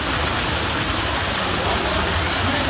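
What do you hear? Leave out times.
Steady rush of water pouring from a hollow log into a small pool.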